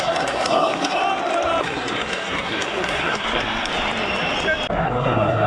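Large football crowd in a stadium, many fans shouting and chanting close by. The sound changes abruptly about four and a half seconds in to a fuller, denser crowd sound.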